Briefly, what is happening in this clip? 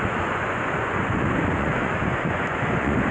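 Steady rush of water flowing in a concrete-walled channel.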